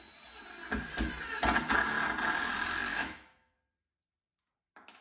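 Cordless power driver running a screw through a 2x4 wall's bottom plate into the floor, building up over the first second and stopping after about three and a half seconds. A brief short burst from the driver follows near the end.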